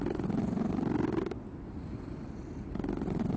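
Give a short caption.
Domestic cat purring close up in the drowsy stage between purring and snoring just before sleep.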